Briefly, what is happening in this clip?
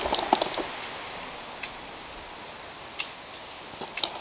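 A scatter of short sharp clicks and rustles as a rifle is handled in long grass, over a steady background hiss.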